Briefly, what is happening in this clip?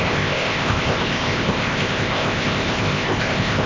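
Steady, loud rattling rush of rounded river stones sliding down a large pile and clattering into a chute.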